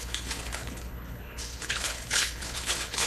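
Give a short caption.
Trading-card pack wrappers crinkling and tearing as packs are opened by hand: irregular crackly rustles over a steady low hum.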